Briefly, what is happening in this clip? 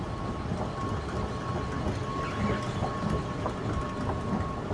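Escalator running.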